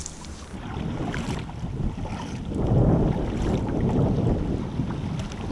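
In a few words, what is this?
kayak paddling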